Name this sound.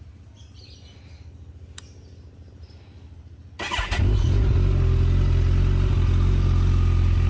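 motorcycle engine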